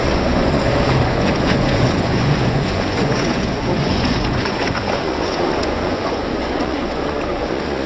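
Boat engine running steadily under wind buffeting the microphone and water rushing past the hull. The engine's note eases a little about four and a half seconds in.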